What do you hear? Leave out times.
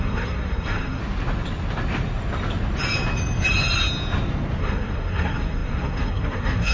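Herzog gravel train's hopper cars rolling past on the rails: a steady rumble of wheels on track.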